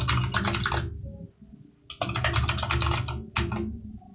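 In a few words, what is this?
keyboard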